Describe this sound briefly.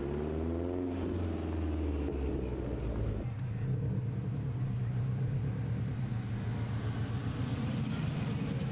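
Japanese sports cars (a Toyota MR2, a Subaru Impreza, a Mazda MX-5) pull away one after another, engines revving as they accelerate past at low speed.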